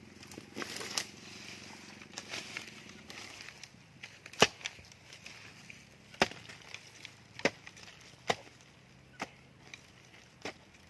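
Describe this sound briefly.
A hoe chopping into forest soil, roots and leaf litter to dig a planting hole.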